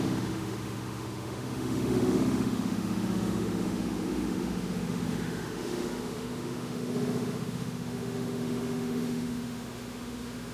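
A low, steady mechanical hum that swells and fades slowly a few times, like an engine running.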